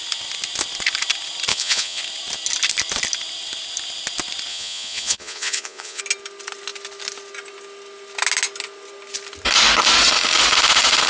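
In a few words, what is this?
welder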